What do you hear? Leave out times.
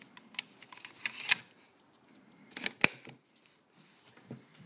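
Sharp mechanical clicks and handling rustle from a small black hard object being turned in the hands.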